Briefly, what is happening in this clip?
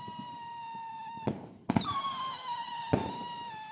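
Bright Star 'Send it! to the max' (BS8037) firework cake firing a series of whistling shots.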